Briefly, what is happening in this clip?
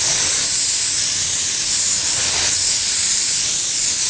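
Gravity-feed spray gun applying a full coat of clear coat: a steady hiss of compressed air and atomised lacquer.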